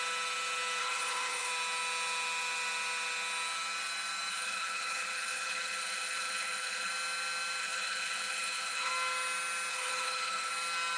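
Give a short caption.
A handheld rotary tool used as the spindle of a 3D-printed CNC router, running at high speed and milling a wood board: a steady high-pitched motor whine whose pitch wavers slightly as the bit cuts.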